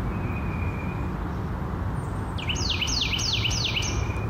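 A bird calling: about halfway in, a quick run of about five falling whistled notes, about three a second, over a low steady outdoor background hum.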